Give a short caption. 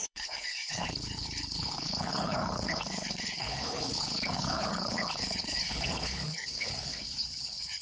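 Tiger growls and snarling roars from a recording, not a live animal. Two sharp loud snarls open the clip.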